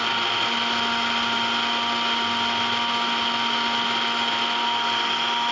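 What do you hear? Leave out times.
Vitamix E320 Explorian blender's 2.2 horsepower motor running at full speed, blending a strawberry smoothie in its personal cup. A loud, steady high-pitched whine that holds one pitch throughout.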